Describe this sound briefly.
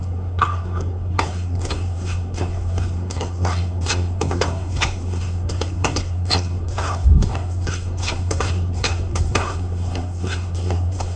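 Metal spatula stirring dry whole spice seeds (fenugreek, black mustard, carom and nigella) around a metal pan as they dry-roast: rapid, irregular scrapes and clicks of metal on metal with the seeds rattling.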